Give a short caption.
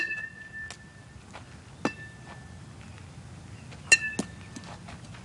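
Baseball bat striking balls.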